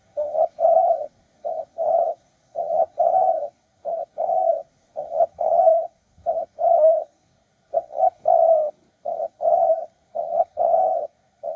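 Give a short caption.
Spotted doves cooing.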